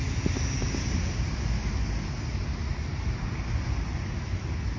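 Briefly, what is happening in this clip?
Steady low rumble of city traffic at a busy square, mixed with wind buffeting the phone's microphone.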